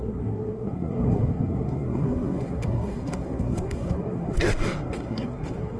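A cardboard box being handled and opened: small scratching clicks of cardboard, then one loud, short rip about four and a half seconds in, over a low steady rumble of outdoor ambience.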